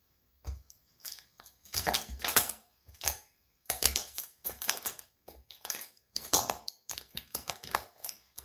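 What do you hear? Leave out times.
Broken plastic pieces of a toy train crunching and cracking under Nike Air Force 1 sneaker soles.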